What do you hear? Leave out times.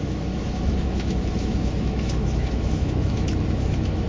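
Steady engine and road noise of a tour coach driving at highway speed, heard from inside the cabin, with a couple of brief sharp clicks.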